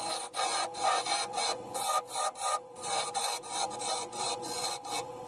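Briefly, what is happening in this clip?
Wood lathe running with a steady hum while a hand-held turning tool makes many short, irregular cuts into the spinning segmented bubinga-and-ash goblet blank, each cut a brief scraping hiss.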